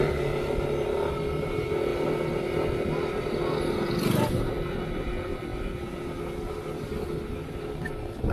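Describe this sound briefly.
Yamaha NMAX 155 scooter under way, its engine running beneath heavy wind rumble on the camera mic.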